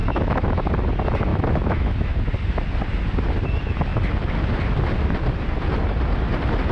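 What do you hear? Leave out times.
Strong wind buffeting the phone's microphone, a loud, steady rumble with no separate events.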